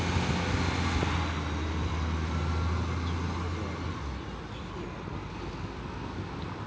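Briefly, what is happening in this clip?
City street traffic.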